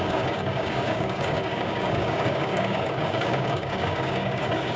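Heavy rain falling steadily on window glass during a thunderstorm, with a low steady hum underneath. There is no thunder clap.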